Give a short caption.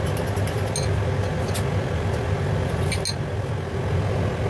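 Kitchen cooking sounds at a wok over a steady low hum: scattered clinks of utensils and dishes against the pan.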